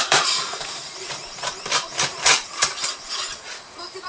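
Small metal hand tools clicking and tapping on the plastic bottom case of a Lenovo G570 laptop as screws are undone and lifted out: two loud sharp clicks right at the start, then scattered lighter ticks.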